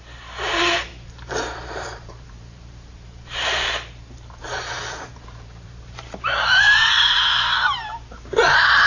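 A man screaming: a few short, raspy, breathy shrieks, then a loud, high, drawn-out scream about six and a half seconds in that falls away at its end, and another starting near the end.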